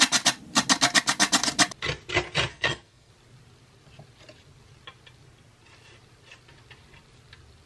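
Carrot being grated on a stainless steel box grater: fast, even rasping strokes, several a second, with a brief break about half a second in, stopping about three seconds in. After that only faint light clicks and scrapes.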